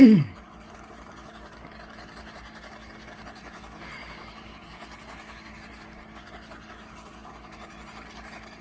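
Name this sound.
butane torch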